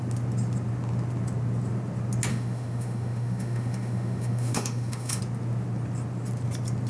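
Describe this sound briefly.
Wire fan-retention clips being unhooked from the fan frame of a be quiet! Shadow Rock LP CPU cooler by hand: a few scattered sharp metallic clicks.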